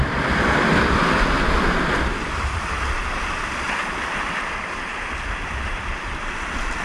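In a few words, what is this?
river rapids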